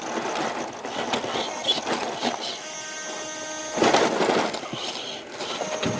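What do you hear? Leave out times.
1/10-scale RC rock crawler's electric motor and geared drivetrain whining at low speed, rising and falling as it works, with the tyres crunching and scrabbling over loose sandy dirt and gravel.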